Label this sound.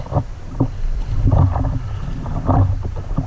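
paddleboard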